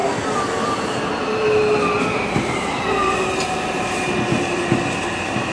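Nankai 1000 series electric train braking as it draws into a station, heard from the front cab: a steady electric whine from the traction drive that dips slightly in pitch and then holds, with wavering wheel or brake squeal and a few sharp clicks.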